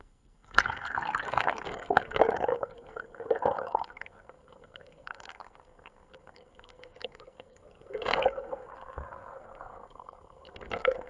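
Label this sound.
water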